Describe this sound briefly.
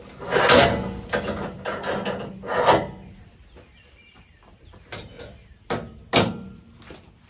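Scattered knocks and clatter as a utility pole is handled on the sawmill's steel bed and bunks.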